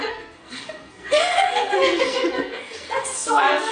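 Women laughing and chattering excitedly, with a short lull about half a second in before the laughter and talk pick up again.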